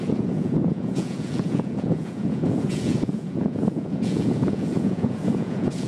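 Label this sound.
steam locomotive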